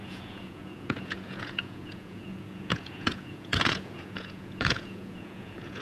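Hands handling a die-cast toy car and its clear plastic blister card: a scatter of short, sharp clicks and crinkles. The loudest come in a cluster about four seconds in and once more about a second later.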